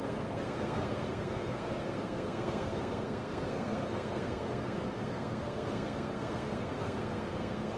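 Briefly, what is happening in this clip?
Steady road noise inside a moving car: tyre and engine noise through the cabin with a constant low hum.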